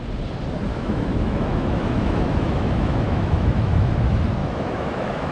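Ocean surf breaking and washing up a sandy beach, a steady rush that grows a little louder after the first second, with wind buffeting the microphone.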